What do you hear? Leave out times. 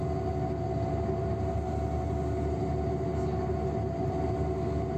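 NefAZ 5299 city bus driving at highway speed, heard from inside the passenger cabin.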